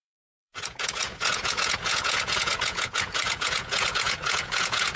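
A quick, even run of sharp clicks, about five or six a second, starting about a second in and cutting off abruptly near the end.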